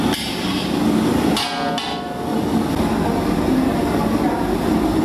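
Sharp knocks, a few at a time, over a steady busy background noise.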